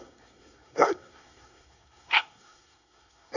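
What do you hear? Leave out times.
A dog barking.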